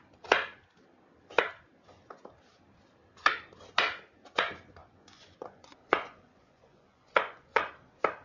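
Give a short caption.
Chef's knife chopping peeled potato into chunks on a cutting board.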